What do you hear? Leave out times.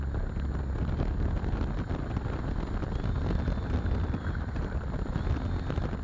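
Electric Art-Tech Cessna 182 RC plane's motor running steadily with its propeller spinning, the prop wash buffeting the microphone of a small camera mounted under the wing as a heavy rumbling rush, with a faint steady high whine over it.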